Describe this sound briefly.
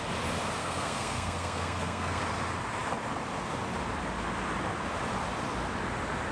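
Steady noise of road traffic, cars and other motor vehicles driving past in a continuous hum of tyres and engines.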